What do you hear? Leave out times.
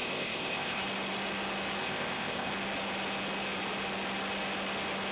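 Loud, steady drone of a model airplane's motor and propeller, picked up by a camera mounted on the plane.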